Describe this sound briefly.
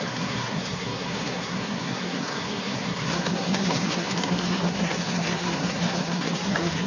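1986 Kenmore 60 Series direct-drive washer agitating a tub of rinse water, its motor hum mixed with sloshing.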